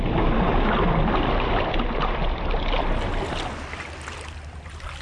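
Water splashing and lapping around a sea kayak's hull, with wind on the microphone; it is louder for the first three seconds or so, then dies down.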